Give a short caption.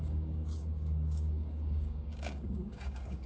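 Chewing fries.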